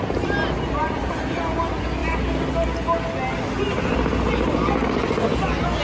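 Steady low engine drone that swells for a couple of seconds about three and a half seconds in, with voices in the background.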